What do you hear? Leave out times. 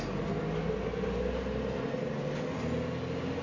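Cabin sound of a 1990 Gillig Phantom transit bus with a Cummins L-10 diesel engine and Voith D863.3 automatic transmission under way, a steady low drone with road and body rattle.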